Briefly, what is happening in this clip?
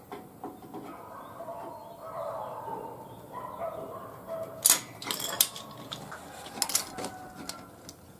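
Hammer striking the 6 mm steel plate top of a welding table: sharp metallic clangs with a short ring. A few scattered knocks come first.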